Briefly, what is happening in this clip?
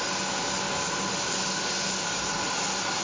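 Bombardier Global Express business jet's rear-mounted Rolls-Royce BR710 turbofans running at idle: a steady whine of several held tones over a constant hiss.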